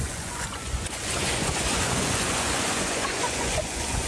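Small sea waves washing and breaking at the shoreline in a steady rush, with wind on the microphone.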